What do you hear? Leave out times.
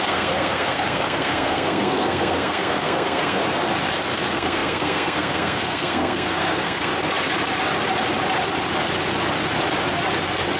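Steady rush of water spraying and splashing against a pole-and-line tuna boat's hull, with a faint steady machine hum underneath.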